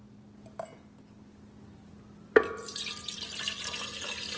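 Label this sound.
water pouring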